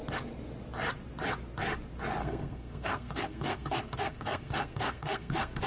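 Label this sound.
pen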